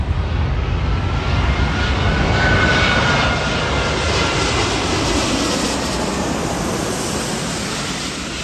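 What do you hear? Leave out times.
Airbus A380's four Rolls-Royce Trent 900 turbofans on final approach, passing low overhead.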